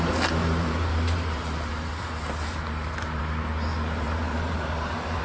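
A car engine idling: a steady low hum.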